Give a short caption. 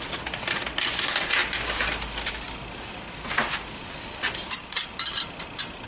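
Light metallic clicks and clinks of engine parts handled on a workbench while the moped engine's cylinder is fitted over the piston.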